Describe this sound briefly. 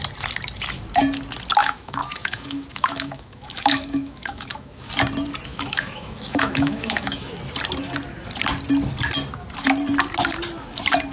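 Fingers pressing and kneading slime in a bowl, giving a dense run of sharp crackling pops.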